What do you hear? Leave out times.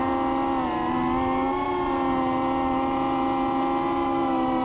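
Kelpie 3 cinewhoop FPV drone in flight, its ducted propellers and motors giving a loud, steady whine heard up close from the camera on board. The pitch wavers up and down with the throttle, dipping briefly several times.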